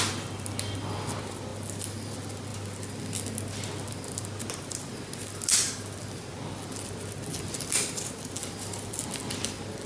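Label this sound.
snack wrapper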